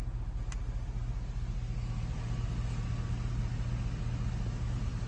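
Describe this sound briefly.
Pickup truck engine idling, heard from inside the cab as a steady low drone.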